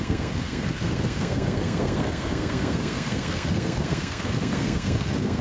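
A small waterfall rushing and splashing over granite boulders at close range: a steady, full rush of water heaviest in the low end, with wind noise buffeting the microphone.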